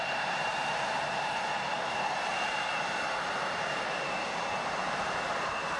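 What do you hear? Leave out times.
Jet airliner engines running at a steady level: a broad rush with a thin, high whine on top.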